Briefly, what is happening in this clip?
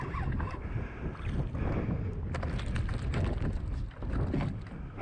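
Wind buffeting the microphone on a fishing boat, a heavy low rumble.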